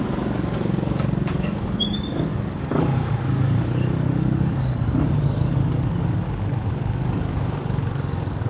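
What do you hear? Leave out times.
Motor scooter engines running at low speed close by.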